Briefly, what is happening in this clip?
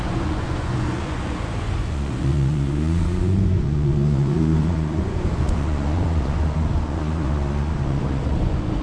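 Car engine running low and steady with road noise.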